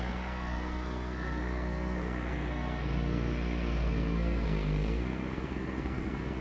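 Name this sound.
engine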